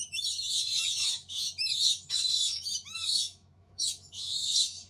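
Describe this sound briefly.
Collared lorikeet chicks in a nest box giving rapid, rasping, high-pitched calls.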